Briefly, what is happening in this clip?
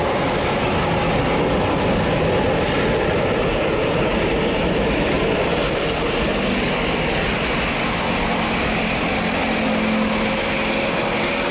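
Jet engine roar of a Boeing 737-900ER's twin CFM56 turbofans on the runway.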